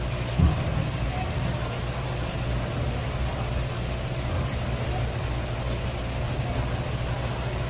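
Steady low machine hum, with a single soft thump about half a second in.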